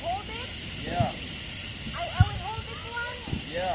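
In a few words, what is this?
sparkler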